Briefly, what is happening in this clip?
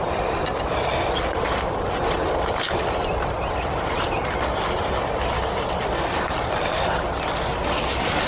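Steady, faint outdoor background noise with a few short clicks and light rustling as a little gem lettuce is cut from the bed with a knife under crop netting.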